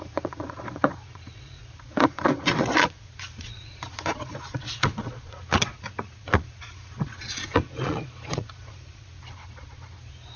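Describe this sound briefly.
Handling noise of a tape recorder's coiled power cord and plug.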